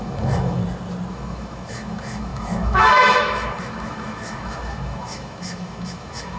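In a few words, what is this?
pencil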